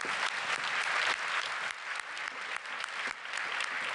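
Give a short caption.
Audience applauding.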